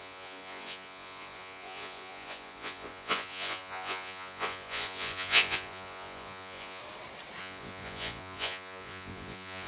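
Meat grilling over charcoal on a kettle grill: a faint steady sizzle with scattered sharp pops and crackles.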